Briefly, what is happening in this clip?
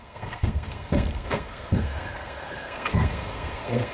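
Wooden boards and mortised legs of a hand-built wooden frame knocking and thudding as they are pushed and fitted together: a string of separate knocks.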